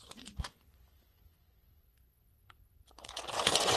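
Clear plastic bag crinkling as it is picked up and handled, building up loudly about three seconds in after a few soft rustles and a nearly quiet stretch.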